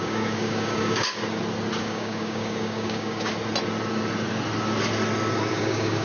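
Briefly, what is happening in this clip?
Steady machine hum in a metalworking shop.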